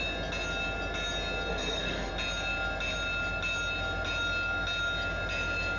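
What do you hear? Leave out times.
EMD SD40-3 diesel-electric locomotive passing at close range: its 16-cylinder engine rumbles under a steady high whine, with regular clicking of wheels over rail joints.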